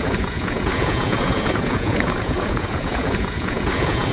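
Steady wind rush buffeting the microphone of a moving motorcycle, with the low running noise of the ride underneath.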